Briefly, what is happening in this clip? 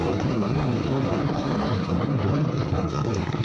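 Car driving slowly, heard from inside: a steady low rumble of engine and road noise.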